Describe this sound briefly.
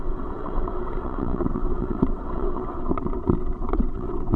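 Wheels rolling fast down a loose gravel track: a steady rumbling ride noise with frequent small clicks and knocks from stones and bumps, and some wind on the microphone.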